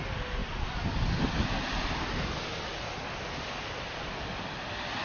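Small waves washing onto a sandy shore, with wind rumbling on the microphone; the wash swells briefly about a second in.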